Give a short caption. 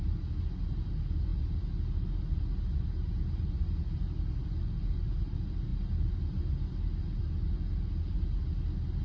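Steady, unchanging low rumble of a car engine running, with most of the sound deep and bass-heavy.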